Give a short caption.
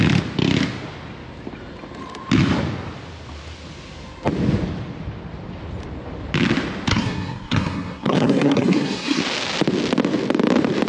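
Fireworks display.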